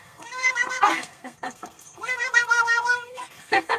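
Tabby cat yowling with its mouth wide open: two drawn-out calls, the second about a second long, with a few short sharp noises between them.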